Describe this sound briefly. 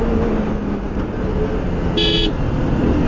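Yamaha R15's single-cylinder engine accelerating.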